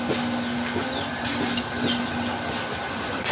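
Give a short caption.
Electric arc welding on steel rod.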